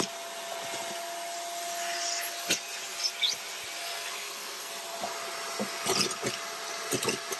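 BISSELL Pet Hair Eraser Turbo Rewind vacuum cleaner running steadily with a constant whine, sucking up small acrylic laser-cutter scraps. Scattered clicks and rattles come from the hard pieces being picked up, in clusters around the middle and near the end.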